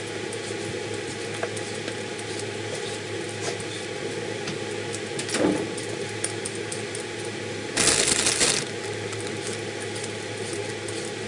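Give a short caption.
Potatoes being peeled by hand with a peeler: scattered light scrapes and clicks.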